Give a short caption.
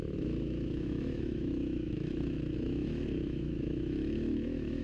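Husqvarna four-stroke enduro dirt bike engine pulling steadily on a rough trail, its pitch rising and falling a little with the throttle.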